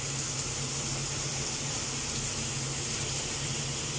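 Steady sizzle of chicken and vegetables frying in a pot on a gas stove, with a steady low hum beneath.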